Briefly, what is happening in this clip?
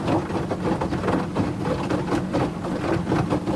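LG TurboWash front-loading washing machine drum tumbling wet laundry while filling, a busy patter of splashes, soft thuds and clicks over a low steady hum.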